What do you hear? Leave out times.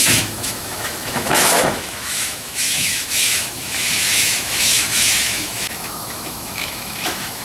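Hands rubbing and smoothing a canvas landau top down onto a car roof, in repeated stretches of rubbing with scattered knocks between them.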